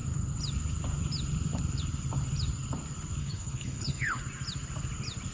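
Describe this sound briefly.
Marsh ambience.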